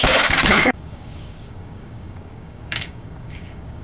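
Small hard game pieces clattering loudly together for about the first second, stopping suddenly; about two seconds later comes a single light click of a checker set down on the board.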